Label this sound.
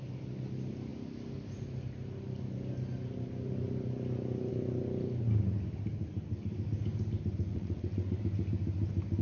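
vehicle engine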